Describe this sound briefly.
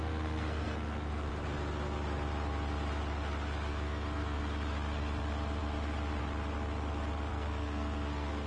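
Paramotor engine and propeller running steadily in flight, heard close up from the pilot's harness.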